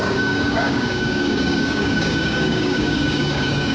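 Eastern Railway electric multiple unit local train running past along the platform: continuous wheel-and-rail noise with a steady high whine and a few light clicks in the first second.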